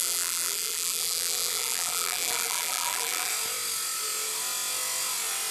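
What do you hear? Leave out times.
Carbon-steel kukri blade blank pressed against a spinning pedestal grinding wheel.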